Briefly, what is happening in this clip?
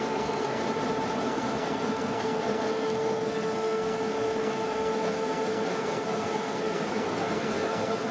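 Printing press running steadily as the web travels over its idler rollers: an even machine noise with a steady hum and a higher whine.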